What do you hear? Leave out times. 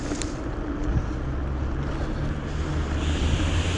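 Mountain bike rolling over a cracked asphalt path: tyre rumble and wind on the microphone.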